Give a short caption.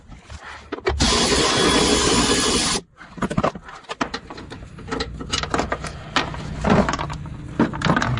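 A Milwaukee cordless electric ratchet spinning out the battery tray's 13 mm bolts in five short runs of steady whirring.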